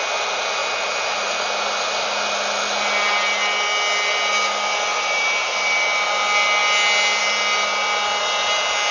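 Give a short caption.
Ryobi router running steadily at full speed as its bit takes a fine shaving off a tabletop's end tongue. A loud, even whine.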